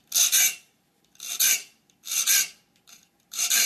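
Three-cornered saw file sharpening the very small 22-PPI teeth of a new saw. Four short rasping strokes, about one a second, each touching up one gullet's existing bevel.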